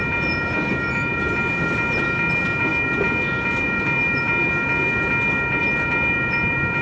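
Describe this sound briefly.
Railroad tank cars of a freight oil train rolling past, a steady rumble and clatter of wheels on the rails. Several steady high-pitched ringing tones run over it throughout.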